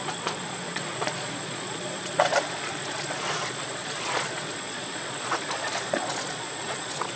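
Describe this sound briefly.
A steady, thin, high-pitched insect whine, with scattered soft clicks and brief rustles.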